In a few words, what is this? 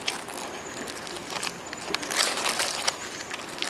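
hermit crab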